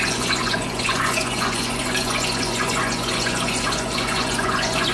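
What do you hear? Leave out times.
Steady trickling and splashing of water circulating through a home-built overflow aquarium, with a low steady hum underneath.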